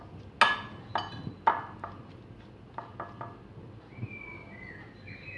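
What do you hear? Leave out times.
Metal spoon clinking and scraping against a ceramic bowl while stirring a wet chopped-herb mixture, in irregular clicks and knocks. Birds chirp in the background.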